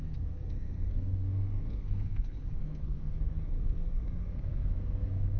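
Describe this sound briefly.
Car engine and road rumble heard inside the cabin while driving a village road.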